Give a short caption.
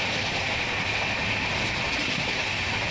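Express passenger train running at high speed, a steady rushing rumble of wheels on rail.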